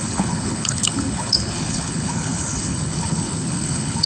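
Long-tailed macaques giving short, high-pitched squeaks: three quick ones in the first second and a half, and a louder one near the end.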